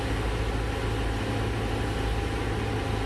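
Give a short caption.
Cessna 172's piston engine and propeller running steadily, heard from inside the cockpit on final approach.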